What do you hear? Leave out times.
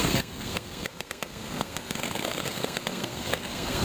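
Fireworks display going off in a dense, continuous barrage of bangs and crackling, rising and falling in loudness throughout.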